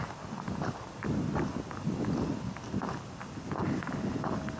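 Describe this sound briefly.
Footsteps on broken brick rubble and dry grass: an uneven run of steps with sharp little clicks of loose debris underfoot.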